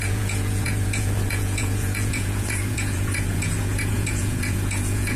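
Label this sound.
wristwatch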